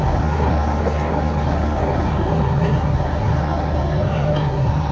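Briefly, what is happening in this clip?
Caterpillar 304 mini excavator's diesel engine running steadily.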